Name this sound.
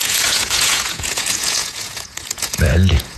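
leaf litter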